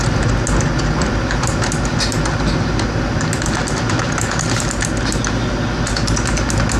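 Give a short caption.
Typing on a computer keyboard.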